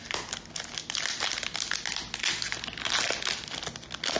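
Wrapper of a trading card pack crinkling and tearing as the pack is opened, in quick, irregular crackles.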